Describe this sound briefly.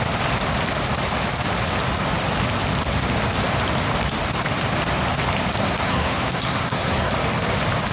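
Steady rain falling on wet grass, puddles and trees, with a scatter of sharp ticks from individual drops landing close by. No thunder.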